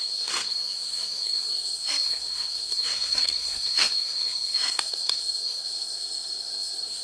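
A steady high-pitched drone of insects, with footsteps crackling on dry bamboo leaves and twigs snapping a few times at irregular moments.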